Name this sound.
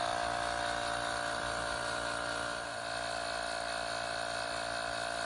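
tire inflator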